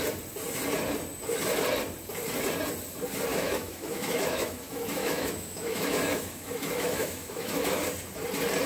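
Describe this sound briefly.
Multihead weigher packing machine with its Z-type bucket conveyor running: a steady mechanical hum and rattle of product pouring and vibrating through the feeder pans.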